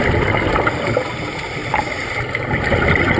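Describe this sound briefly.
Scuba breathing through a regulator, heard underwater.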